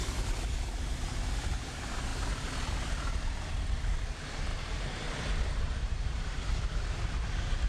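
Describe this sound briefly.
Rail-head treatment train hauled by Class 37 diesel locomotives pulling away.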